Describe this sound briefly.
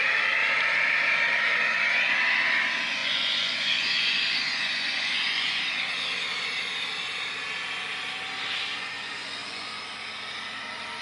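Align T-REX 600 radio-controlled helicopter in an MD500 scale body running on the ground: a steady high whine from its rotor head and drivetrain, blended with a turbine sound from its onboard scale sound module.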